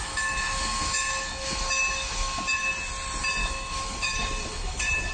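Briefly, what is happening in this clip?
Norfolk & Western No. 475, a 4-8-0 steam locomotive, moving slowly past with its train, with a steady hiss of steam.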